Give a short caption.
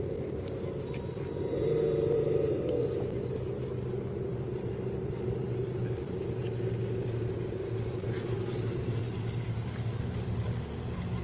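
Tamiya CC-01 RC scale truck's electric motor and gears whirring as it crawls over dirt, with the pitch and loudness rising and easing with the throttle.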